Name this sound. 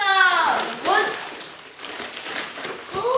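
children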